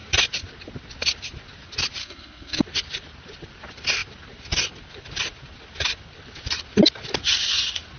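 Soft, irregular clicks and rustles of a metal yarn needle and yarn being worked through a crocheted amigurumi piece, with two sharper ticks, one about three seconds in and one about seven. Just before the end a short hissing rustle as the yarn strand is drawn through and pulled out long.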